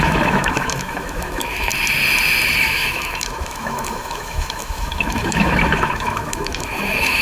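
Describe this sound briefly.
Scuba diver breathing through a regulator underwater: the bubbling rush of an exhalation.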